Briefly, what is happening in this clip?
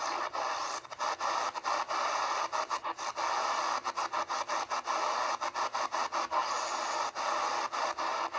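Shortwave static from an XHDATA D808 portable receiver's speaker as it is tuned down through the 31-metre band, the hiss cutting out briefly many times over.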